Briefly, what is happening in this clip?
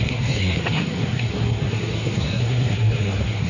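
Outdoor ambience by a pond.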